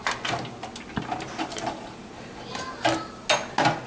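Wires and plastic cable connectors being handled inside a metal PC case: light rustling and scattered small clicks, with three sharper clicks in the last second.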